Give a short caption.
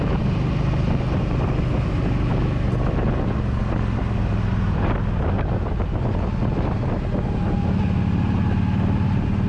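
Yamaha V Star 1300 Deluxe's V-twin engine running under way while riding, its engine note shifting a few times, with wind buffeting the microphone.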